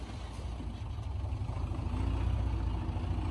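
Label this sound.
diesel engine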